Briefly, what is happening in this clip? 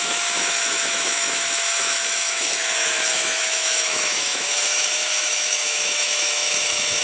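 Dremel Saw-Max compact saw with a diamond blade cutting through a wetted ceramic mosaic tile sheet: a steady high motor whine over a gritty grinding hiss.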